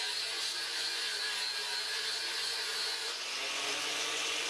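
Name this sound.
power tool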